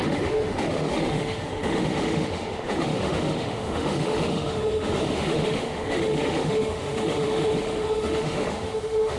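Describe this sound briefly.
Hokuso 7500 series electric commuter train running past at close range: continuous wheel-on-rail noise with a steady tone humming through it.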